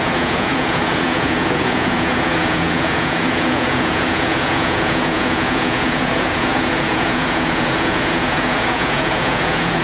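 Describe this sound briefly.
Caribbean Airlines ATR-72's twin turboprop engines running steadily, a low propeller hum of several steady tones over engine noise, heard through terminal glass.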